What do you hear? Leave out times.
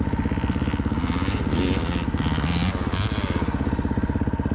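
KTM 350 XC-F dirt bike's single-cylinder four-stroke engine running with a fast, even pulse.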